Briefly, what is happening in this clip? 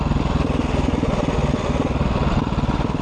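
Dirt bike engine running as the bike rides along a rough dirt trail, steady and loud.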